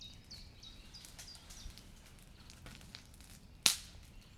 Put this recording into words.
man and his son burning branches and leaves. (sony d50)